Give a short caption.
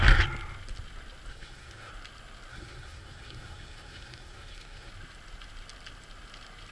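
Underwater ambience heard through an action camera's housing: a steady faint crackling made of many tiny clicks.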